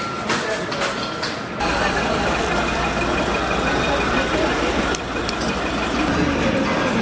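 Background voices over ambient noise. A steady low hum joins suddenly about one and a half seconds in and runs on.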